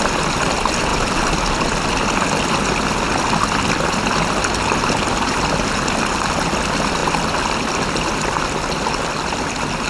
Voverynė, Lithuania, springlets valley
there is real valley of small springlets near the swamp. combined recording of a pair of omni mics (closer details) and sennheiser ambeo for atmosphere
Utenos apskritis, Lietuva, March 2021